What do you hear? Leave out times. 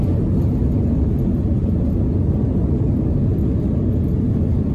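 Loud, steady low rumble inside an airliner's cabin during the landing rollout: the engines and the wheels on the runway as the plane brakes with its spoilers up.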